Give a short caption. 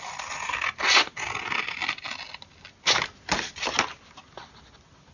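Scissors cutting through cardstock.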